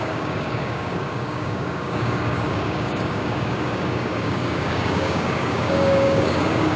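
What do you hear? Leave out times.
Caterpillar 329E excavator's diesel engine and hydraulics running steadily as its demolition grapple works the wall.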